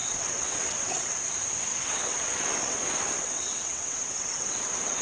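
Steady high-pitched insect drone over a faint outdoor hiss.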